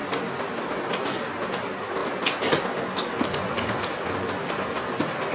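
Eating sounds: scattered soft clicks and smacks of mouths chewing and hands mixing rice with chicken curry, over a steady faint hiss.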